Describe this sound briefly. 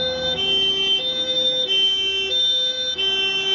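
German two-tone emergency-vehicle sirens (Martinshorn) on passing rescue vehicles.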